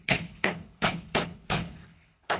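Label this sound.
hammer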